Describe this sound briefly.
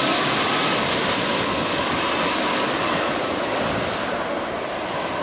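Airbus A320 jet engines on final approach, passing low overhead.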